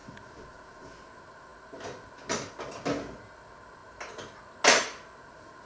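A few sharp knocks and clatters from household things being handled in a small room. The loudest is a single knock about four and a half seconds in.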